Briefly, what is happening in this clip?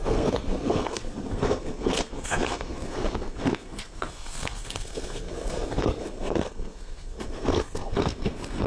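Shaved ice being bitten and chewed, picked up close by a clip-on microphone: a dense, continuous run of sharp crunches and crackles.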